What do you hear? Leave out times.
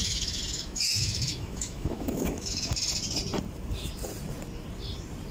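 Peach-faced lovebird chattering: harsh, hissy, high-pitched calls in bursts.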